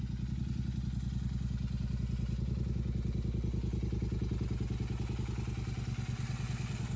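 Royal Enfield Continental GT650's parallel-twin engine running steadily, a loud, even low-pitched pulsing.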